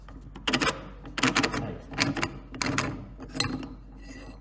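Seized screw thread on the brass tube of a 1920 Carl Zeiss Stand III microscope creaking as it is forced round by hand: about six short crackling bursts, roughly one every two-thirds of a second, the last one fainter. The thread is jammed with rust.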